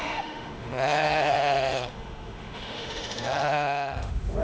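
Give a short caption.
A large flock of Icelandic sheep bleating.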